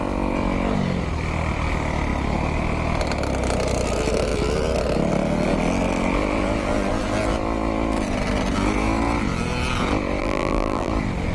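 Dirt bike engine being ridden hard around a motocross track, its pitch climbing and dropping again and again as the rider opens and closes the throttle, over a steady low rumble.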